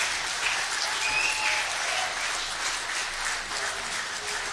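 Audience applauding steadily, with a brief high call from the crowd about a second in.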